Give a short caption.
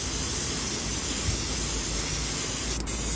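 Aerosol spray paint can spraying: loud hiss in long bursts broken by a dozen or so brief pauses as the nozzle is pressed and released.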